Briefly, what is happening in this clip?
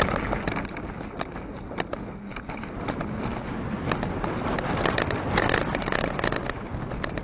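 Wheels rolling over pavement, heard from a camera mounted low on the ride.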